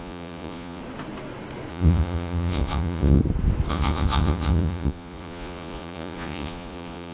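Home Decorators Collection Windward 52-inch ceiling fan running with a steady whir. About one and a half seconds in, a loud low rumble comes in and lasts about three seconds, over which the pull chain is tugged: a sharp click, then a quick run of clicks from the chain and speed switch.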